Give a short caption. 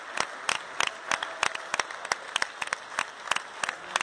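Sparse audience applauding, with individual claps standing out.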